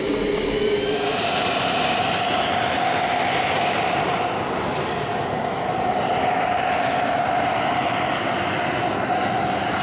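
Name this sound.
model jet turbine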